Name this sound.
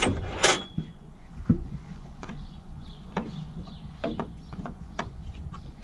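spanner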